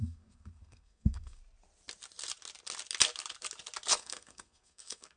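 A 2019-20 Optic basketball card pack's wrapper being crinkled and torn open by hand for about three seconds, with sharp crackles. It is preceded by two dull thumps, one at the start and one a little over half a second in.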